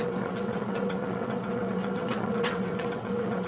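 Drill press motor switched on and running steadily, the spindle and bit turning free above the bowling ball before drilling starts: an even hum with a faint steady whine.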